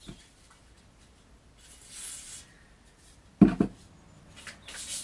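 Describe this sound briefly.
Fine wet-and-dry sandpaper, about 1000 grit with oil, rubbed over a stainless steel motorcycle exhaust header: a scratchy rubbing in short, repeated strokes.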